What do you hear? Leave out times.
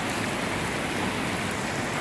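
Steady rain falling, an even hiss with no breaks: light rain turning heavier again.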